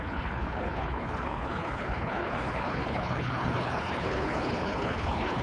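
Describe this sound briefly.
Steady rumble of road traffic with a low hum, swelling a little and easing off again.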